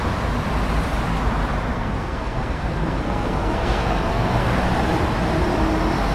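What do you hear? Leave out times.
Road traffic on a city avenue: cars and other motor vehicles driving past.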